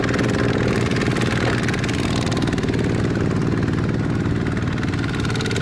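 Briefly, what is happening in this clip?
Single-cylinder diesel engine of a two-wheel walking tractor running steadily under load, pulling a trailer loaded with rice sacks across paddy stubble.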